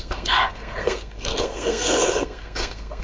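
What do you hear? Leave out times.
Close-up eating sounds: wet chewing and smacking of soft blood sausage.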